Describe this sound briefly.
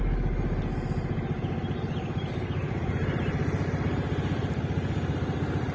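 A motor scooter's small engine idling with a steady, rapid, even pulse.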